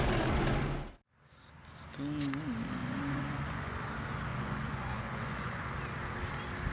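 Wind buffeting the microphone for about a second, cut off suddenly. Then steady, high insect chirring from the field, coming in long pulsing stretches, with a brief low wavering sound early on.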